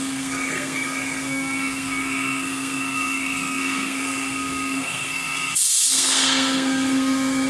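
PET preform injection moulding machine running with a steady machine hum, which drops out for a moment about four and a half seconds in, then a sudden loud burst of compressed-air hiss that fades over about a second.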